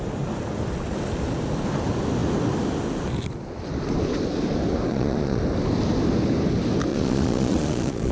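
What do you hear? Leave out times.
Ocean surf breaking and washing up the beach, with wind buffeting the microphone. The rush rises and falls in long surges.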